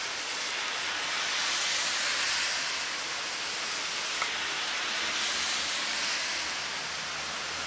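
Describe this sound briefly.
Torrential cloudburst rain pouring onto water-covered pavement and a parked van, the rain noise swelling and easing in waves.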